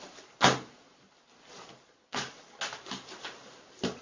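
Homemade borax slime being lifted and slapped down on a plastic tabletop: a handful of short, sharp smacks with softer sticky rustles between them.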